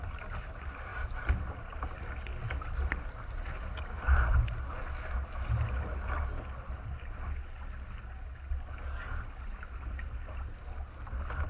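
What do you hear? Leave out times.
Water splashing and rushing along the hull of a racing kayak as it is paddled, heard close to the bow, over a steady low rumble with scattered small knocks.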